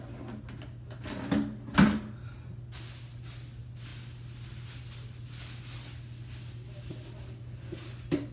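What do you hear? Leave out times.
Cleaning a hooded plastic cat litter box: the plastic hood knocks and clatters as it is handled and lifted off, and a metal scoop scrapes and rustles through the litter.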